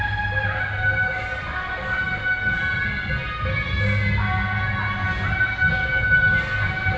Luzhou, New Taipei City - walking in the Street
Traditional temple Festival, Traffic Noise, Binaural recordings, Sony PCM D50 + Soundman OKM II